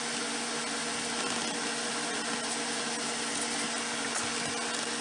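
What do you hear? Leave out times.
Steady mechanical hum with a constant hiss, and a few brief clicks.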